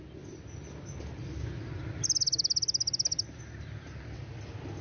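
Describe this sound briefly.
Caged male sunbird (kolibri ninja) singing.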